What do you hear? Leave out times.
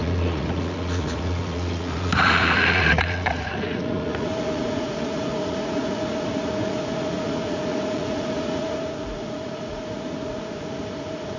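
PicoBrew Z1 homebrew machine's pump running with a steady low hum, water flowing through it during its rinse cycle.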